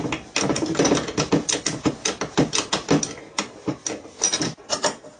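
A spanner working the clamp bolts on a turbocharger's compressor housing: a run of quick metallic clicks and clinks, several a second and unevenly spaced, thinning out near the end.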